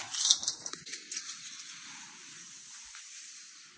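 A few sharp clicks of a wooden popper lure being handled and set into a sink of water, then a faint hiss of the water settling that fades out over the next couple of seconds.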